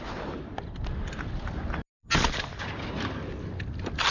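A Verney Carron Veloce 12-gauge semi-automatic shotgun fires a sharp, loud shot about halfway through. Another, quieter bang comes near the end, over a low outdoor rumble.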